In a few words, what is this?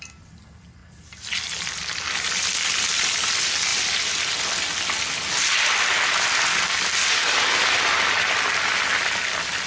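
deep frying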